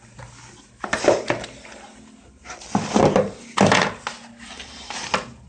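Cardboard phone box and accessories being handled and set down on a table: a few short knocks and rustles.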